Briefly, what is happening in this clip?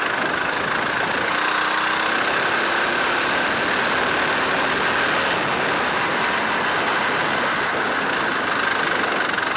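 Go-kart engine heard onboard at racing speed, its pitch rising on acceleration and falling off into the corners, under a strong steady rushing noise.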